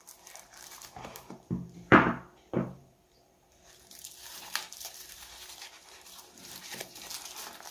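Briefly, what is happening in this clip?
Packaging being handled and unwrapped: wrapping crinkling and tearing.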